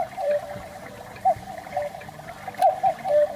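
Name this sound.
cuckoo clock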